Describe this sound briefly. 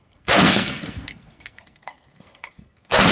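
AR-15 semi-automatic rifle fired in slow, aimed single shots.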